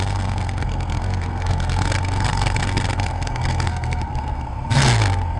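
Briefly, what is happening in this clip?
KTM 530 EXC single-cylinder four-stroke enduro engine running under load off-road, its note stepping up and down several times as the revs change.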